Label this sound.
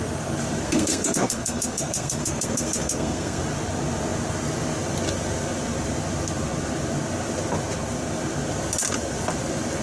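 gas stove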